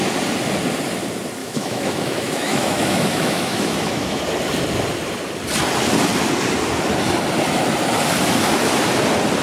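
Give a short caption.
Small waves of the Caspian Sea breaking and washing up a sandy shore, a continuous surf wash that swells and eases as each wave comes in. Wind buffets the microphone.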